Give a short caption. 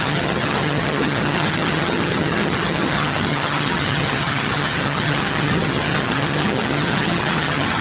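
Rain falling steadily.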